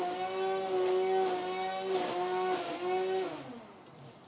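A motor running at a steady pitch, then winding down with falling pitch and stopping about three and a half seconds in.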